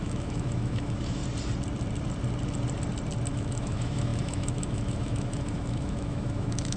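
Fidget spinner with small gear wheels on its arms spinning close by, giving a stream of faint rapid light ticks, over a steady low hum inside a car.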